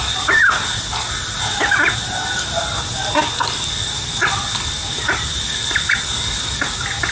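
Domestic duckling peeping: short high calls that rise and fall, about one a second, over a faint steady high-pitched whine.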